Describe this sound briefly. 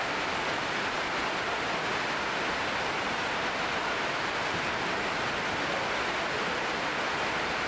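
Heavy rain falling steadily, an even hiss.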